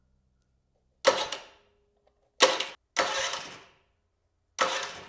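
Electric starter motor on a small Honda GX-clone engine, energised through a jumper cable at the solenoid, spinning the engine over in four short bursts. Each burst cuts in sharply and dies away within about a second.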